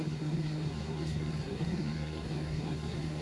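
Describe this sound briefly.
Cabin noise of an Airbus A320 taxiing: a steady hum from the jet engines at taxi power over a low rumble.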